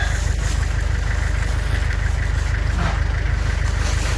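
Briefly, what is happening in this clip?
A steady low mechanical rumble, even and pulsing, runs throughout.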